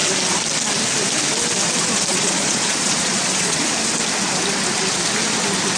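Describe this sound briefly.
Steady rain pouring down onto a flooded street and pavement, a constant even hiss with scattered sharp drip and splash ticks.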